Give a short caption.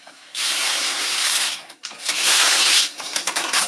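Passap E6000 knitting machine's lock pushed by hand back and forth across the needle beds, knitting row after row. The needles and pushers rattle and clack with each pass.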